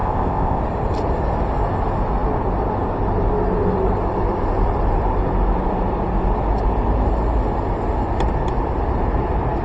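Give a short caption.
Honda PCX125 single-cylinder scooter being ridden.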